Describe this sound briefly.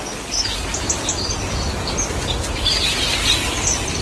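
Small aviary birds, a mix of finches and softbills, chirping and calling: many short high chirps from several birds, bunched in busy spells, over a low rumble.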